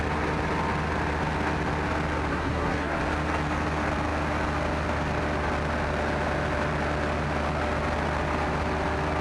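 Sherp ATV's Kubota four-cylinder diesel engine running steadily while the vehicle drives through deep mud, heard loud from inside the cab.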